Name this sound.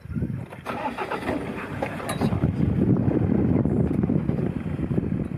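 truck engine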